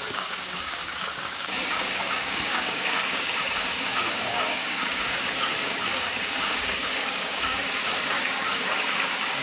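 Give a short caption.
Waterfall water pouring down steadily in a continuous rush and splash.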